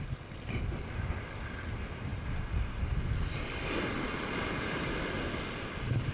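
Wind buffeting the microphone over the wash of surf, while a large spinning reel is cranked to bring in line on a hooked fish. A few louder knocks come near the end.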